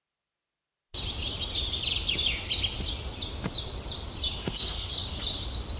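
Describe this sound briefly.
Outdoor forest sound.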